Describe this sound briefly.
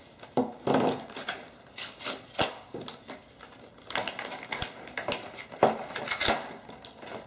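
Stiff clear plastic blister packaging being cut with a pocket knife's small scissors and pried apart by hand: irregular snips, crackles and sharp clicks of hard plastic, with rustling between.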